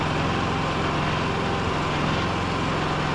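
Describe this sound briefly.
Yamaha EF4500iSE generator engine running steadily at an even speed, with no surging or stumbling, its carburetor's emulsion tube and main jet freshly cleaned: the rough running is cured.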